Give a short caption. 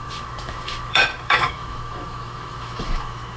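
Plates and dishes being handled and set down on a wooden table: a series of sharp knocks and clatters.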